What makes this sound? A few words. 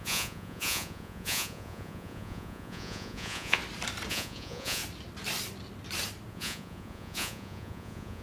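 spray can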